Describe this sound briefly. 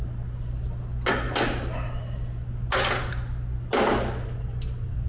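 Metal clinking and scraping as the deck mounting pins and hairpin clips are worked out of a riding mower's cutting-deck hanger brackets.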